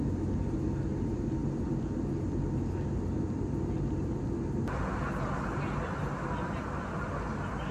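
Steady cabin noise of an Airbus A320-family jetliner in flight: a low engine hum at first, changing abruptly about halfway through to a brighter, rushing air hiss.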